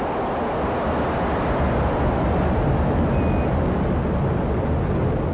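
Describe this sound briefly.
Atlas V rocket carrying the Starliner capsule lifting off, its main engine and solid rocket boosters giving a loud, steady, deep rumble of rocket exhaust.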